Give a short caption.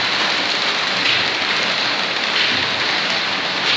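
Paper-sack tube-making line running: a loud, steady rushing clatter of rollers, chains and kraft paper web.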